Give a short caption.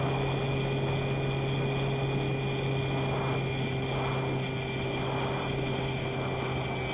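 Bixler RC plane's brushless electric motor and pusher propeller running in flight, heard from a camera on the plane with air rushing past.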